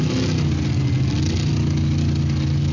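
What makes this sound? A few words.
race car engine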